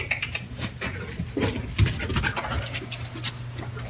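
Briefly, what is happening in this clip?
Dog's collar tags jingling in quick, light, irregular clinks as the dog moves about searching, with soft footsteps on carpet.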